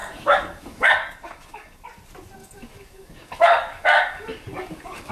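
Shetland sheepdog barking excitedly in greeting: three quick barks, a pause of about two seconds, then two more.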